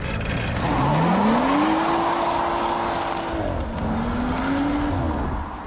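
A car engine revving: its pitch climbs for about a second and holds high, then drops, rises again more briefly and falls away near the end.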